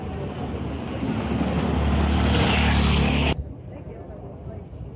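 A motor vehicle passing close, its engine and road noise growing louder over about two seconds, then cut off abruptly a little before three and a half seconds in.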